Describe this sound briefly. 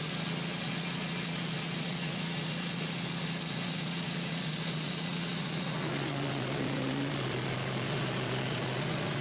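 Wood-Mizer LT15 portable band sawmill running steadily and sawing through a hard maple log.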